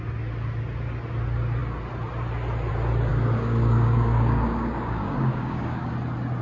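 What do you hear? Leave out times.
Road vehicle passing.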